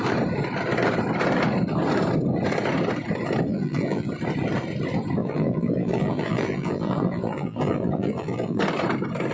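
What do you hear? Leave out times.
A motorbike being ridden along a paved street: steady engine and road noise while it cruises.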